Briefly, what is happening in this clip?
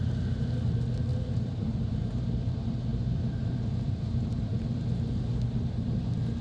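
Inside an N700 series Shinkansen car: the train running with a steady low rumble and a faint whine that climbs slowly in pitch as it picks up speed after a slow-running section.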